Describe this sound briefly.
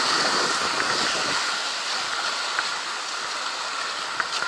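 Whitewater of a river rapid rushing past an inflatable raft: a steady wash of churning water, with a few faint short knocks.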